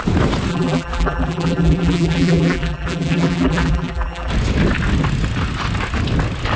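A mountain bike being pushed at a run up a rough stony track: tyres crunching and the bike rattling with many small clicks and knocks, over a heavy, uneven low rumble on the microphone.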